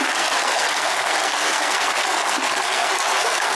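Shallow creek water running steadily.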